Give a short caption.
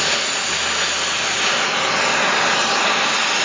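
Brazing torch flame hissing steadily as bronze filler rod is melted onto the workpiece.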